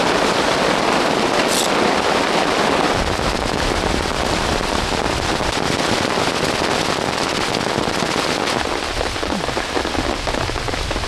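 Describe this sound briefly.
Rain falling steadily.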